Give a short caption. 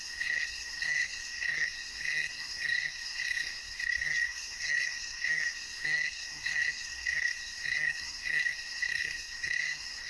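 Night insect chorus: a steady, shrill, high-pitched buzzing of several insects.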